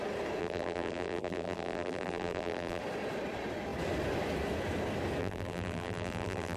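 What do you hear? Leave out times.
A mixed freight train's cars rolling past on the rails.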